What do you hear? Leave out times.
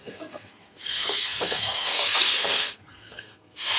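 A person blowing up a balloon by mouth: a series of forceful breaths into it, each a rushing hiss.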